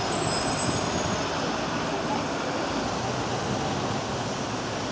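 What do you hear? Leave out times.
Road traffic noise with a vehicle engine running.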